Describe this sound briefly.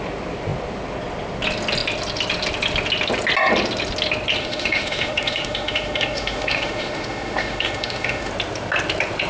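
Metal utensils and dishes clinking and scraping.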